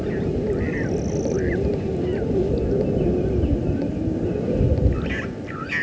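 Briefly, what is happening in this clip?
Wild birds calling in short clusters of quick chirps, several times, over a low wavering drone.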